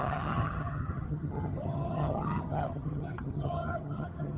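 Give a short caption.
A haka: a group of schoolboy rugby players chanting and shouting in unison.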